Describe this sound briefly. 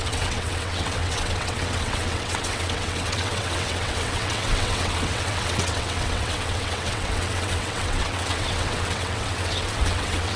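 Steady rain getting heavier.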